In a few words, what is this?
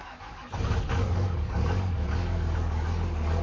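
diesel engine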